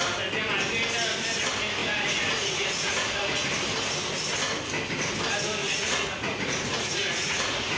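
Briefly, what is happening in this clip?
Automatic centre-spout sachet packing machine running, cycling with a steady, repeating mechanical clatter.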